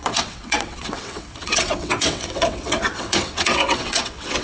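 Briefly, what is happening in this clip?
Irregular clicks and light knocks of a battery cable and the MIG welding wire tied to it being pulled and fed through the gaps in a van's engine bay, tapping and rubbing against the panels.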